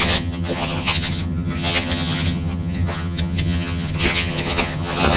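Intermittent rustling and crinkling of something being handled, in several short bursts.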